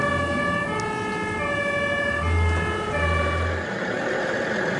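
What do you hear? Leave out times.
Two-tone emergency-vehicle sirens, at least two sounding together, each stepping back and forth between a high and a low note out of step with the other, over a low drone.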